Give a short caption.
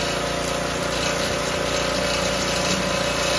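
DR K28 Pro log splitter's small gas engine running steadily.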